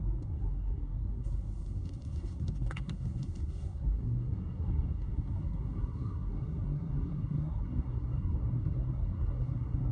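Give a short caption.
Cabin noise of a car driving along a road: a steady low rumble of tyres and engine.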